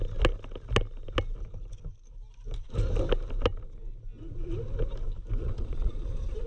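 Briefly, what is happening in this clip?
1:10 scale RC rock crawler driving over a rough dirt and leaf-litter trail, heard from a GoPro mounted on the car: a steady low rumble of vibration with frequent sharp clicks and knocks from the chassis and tyres over bumps.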